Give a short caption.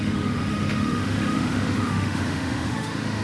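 A steady low engine drone.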